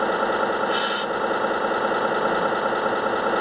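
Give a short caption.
Radio-controlled model truck's sound module playing a steady diesel idle.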